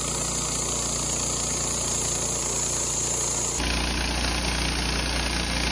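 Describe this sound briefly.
Wood-Mizer LT15 bandsaw sawmill running steadily, its engine under load as the band blade cuts a board off a sugar pine cant.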